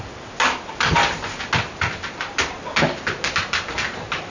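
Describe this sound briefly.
Red setter jumping repeatedly at a raised broom, its paws and claws knocking and clicking on the hard floor as it lands, in a quick, irregular string of sharp knocks.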